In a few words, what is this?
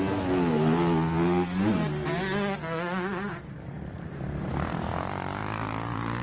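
motorcycle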